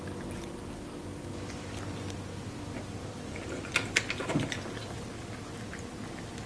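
A cat nosing among plastic Easter eggs on a tray, making a few faint clicks and light rustles, with a quick cluster about three and a half seconds in.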